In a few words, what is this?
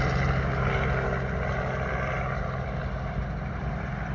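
helicopter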